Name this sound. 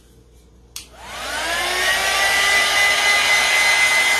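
heat gun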